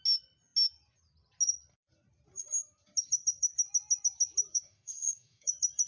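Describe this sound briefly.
Male Van Hasselt's sunbird (kolibri ninja) singing.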